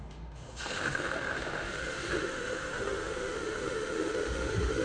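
Handheld electric milk frother running in a plastic cup of warm water and tea powders, switched on about a second in and then whisking the drink steadily.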